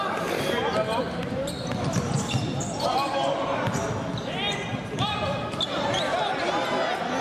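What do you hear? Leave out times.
Live basketball game in a large arena: a ball being dribbled on the hardwood court amid the voices of players and spectators calling out, with the hall's echo.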